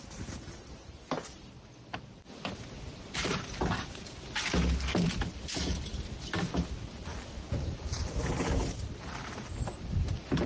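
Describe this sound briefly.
Knocks, thuds and rustling as a plastic leaf rake and a collapsible fabric leaf bag are pulled out of a wooden garden shed and its double doors are swung shut, with footsteps on gravel.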